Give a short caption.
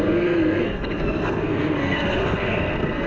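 Team Corally Kronos XP 1/8-scale monster truck's 6S brushless electric drivetrain whining under throttle, its pitch rising and falling as the speed changes, with the tires tearing through grass. Heard close up from a camera mounted on the truck.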